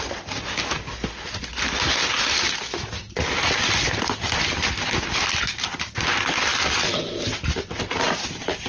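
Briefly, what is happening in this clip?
Cardboard box being unpacked: packing tape torn open.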